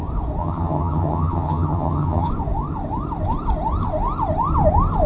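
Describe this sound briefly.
Ambulance siren in a fast yelp.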